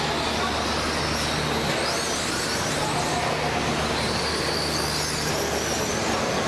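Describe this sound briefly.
Several radio-controlled electric stock-class stadium trucks racing on a dirt track: their motors whine, sliding up and down in pitch as they speed up and slow for corners, over a steady rush of noise and a low hum.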